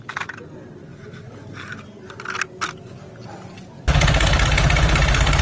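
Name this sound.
tractor engine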